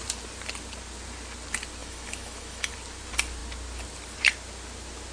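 Scattered light clicks and ticks of wooden chopsticks working through a pan of noodles, over a low steady hum.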